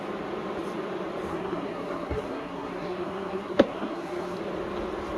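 Honeybees from an opened hive buzzing steadily, a continuous drone. One sharp click comes about three and a half seconds in.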